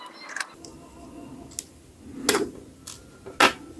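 Small clicks and taps of a jeweler's screwdriver and fingers on the opened circuit board and heatsink: a few faint ticks, then one sharper click near the end.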